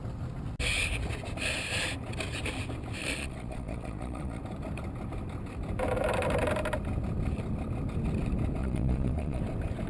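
Small boat's outboard motor running slowly and steadily at low speed while trot-line crabbing. A few short noises come about a half to two and a half seconds in, and a louder one lasting about a second comes around five and a half seconds in.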